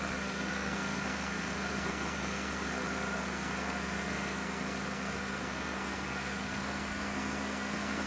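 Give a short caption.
Nissan UD2000 tow truck's diesel engine idling steadily, with a thin steady whine above the engine hum while the Jerr-Dan rollback bed's hydraulics lower the bed.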